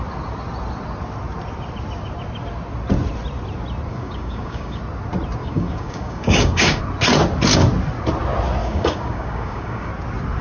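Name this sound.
cordless drill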